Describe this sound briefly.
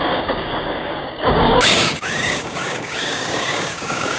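Losi LMT electric RC monster truck driving off-road: its brushless motor and drivetrain whine as the throttle comes on and off, with tyres churning dirt and gravel.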